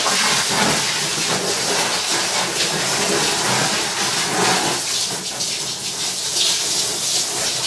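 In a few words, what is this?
shower hose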